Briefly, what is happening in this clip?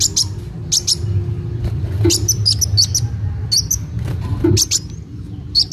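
A male sunbird singing in quick, high twittering phrases of rapid chirps and clicks, repeated with short pauses between them.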